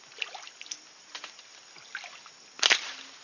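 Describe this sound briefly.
A steady high-pitched insect drone over a stream, broken by occasional water sloshes and splashes and a few sharp knocks.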